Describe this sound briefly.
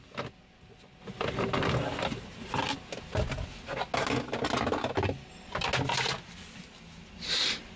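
Scattered clicks, knocks and plastic rattles as a car's steering wheel is worked off its column and the column parts are handled.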